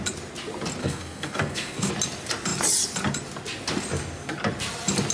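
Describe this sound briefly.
Automatic LED bulb glue-dispensing machine running: its rotary indexing table and tooling clatter and clack continuously.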